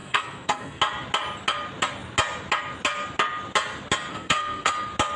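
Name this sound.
hammer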